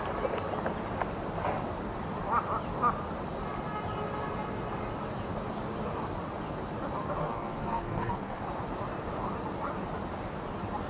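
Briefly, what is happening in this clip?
Insects chirring in one steady, high-pitched, unbroken drone. A couple of faint short calls sound briefly in the background.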